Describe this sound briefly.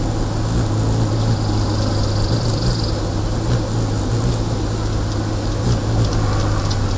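Hummingbird wings humming steadily as it hovers at a nectar feeder.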